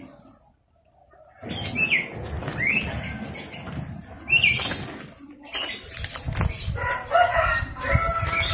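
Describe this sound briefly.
Free-range village chickens clucking and calling as they forage.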